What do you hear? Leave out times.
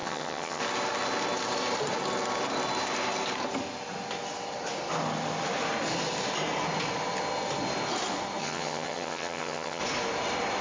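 Vertical injection molding machine running.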